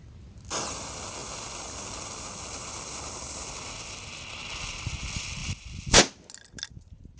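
An M90 firecracker's lit fuse hisses for about five seconds, then the firecracker goes off in a single loud bang about six seconds in. A few faint clicks follow the bang.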